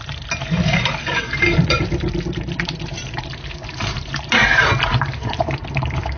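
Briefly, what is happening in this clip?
Pot of tomato and fish stew simmering, a steady crackle of bubbling.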